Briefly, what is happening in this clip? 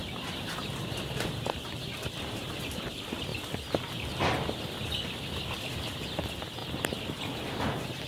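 A large flock of 12-day-old chicks peeping all at once, a dense high continuous chorus. A low steady hum and a few scattered knocks sit underneath.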